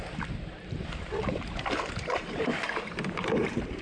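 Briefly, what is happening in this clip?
A bass splashing in a landing net as it is scooped from the water beside a kayak.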